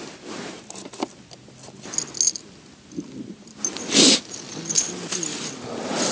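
Small clicks and clothing rustles as hands set an ice-fishing tip-up, with one loud rustle about three and a half seconds in as the angler straightens up.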